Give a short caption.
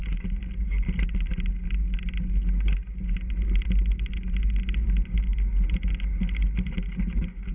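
Mountain bike ridden over a snowy trail: continuous wind rumble on the camera's microphone with tyre rolling noise, and a few sharp knocks and rattles from the bike over bumps.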